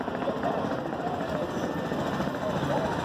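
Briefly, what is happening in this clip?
Fairground crowd chatter.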